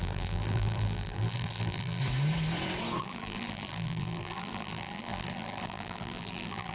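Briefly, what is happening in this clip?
Turbocharged Nissan SR20DET engine of a drift-built 180SX heard from inside the cabin.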